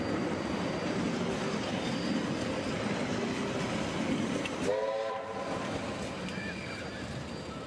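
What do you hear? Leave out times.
A train hauled by the NZR Ka class 4-8-4 steam locomotive No. 942 rolling past, its wheels clattering over the rail joints in a steady, loud rush.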